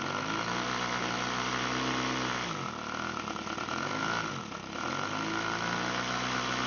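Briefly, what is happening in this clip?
Home-built 65 cc three-cylinder five-stroke model engine running, its central cylinder re-expanding the exhaust of the two outer ones.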